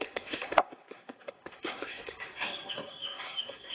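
Lovebirds chirping: sharp clicks and chips at first, then from about two and a half seconds a quick run of short, high chirps, about five a second.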